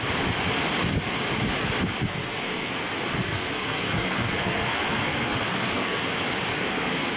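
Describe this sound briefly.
Strong post-tropical storm wind gusting through trees with heavy rain, a steady loud rushing noise. Repeated gusts buffet the microphone with short low thumps.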